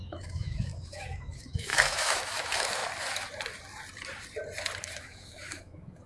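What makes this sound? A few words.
paper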